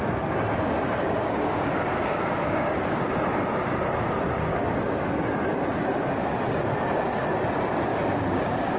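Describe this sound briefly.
Electric locomotive approaching and passing close by.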